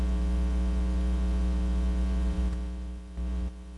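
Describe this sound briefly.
Electrical mains hum with a buzzy stack of overtones.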